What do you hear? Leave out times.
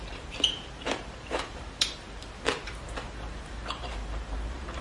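Mukbang eating sounds.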